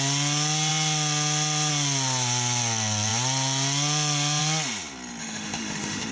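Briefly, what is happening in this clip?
Husqvarna 395XP two-stroke chainsaw on an Alaskan mill ripping a slab lengthwise through a log, running under load with its engine note wavering.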